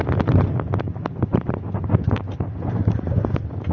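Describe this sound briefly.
Rain falling on a car's roof and windscreen, heard from inside the cabin as a dense patter of rapid drop ticks. Underneath is the steady low rumble of the car driving on a wet road.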